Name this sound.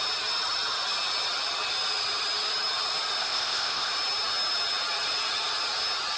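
wall chaser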